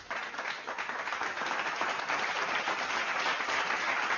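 Applause from many people clapping, growing a little louder over the first two seconds and then holding steady.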